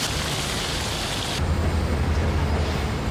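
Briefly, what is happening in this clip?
Mantis shrimp deep-frying in a wok of hot oil: a loud, steady sizzle and hiss.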